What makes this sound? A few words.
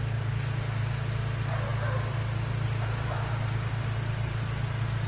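ambience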